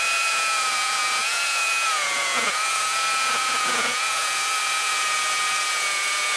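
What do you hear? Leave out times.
Oregon CS1500 electric chainsaw cutting through a log.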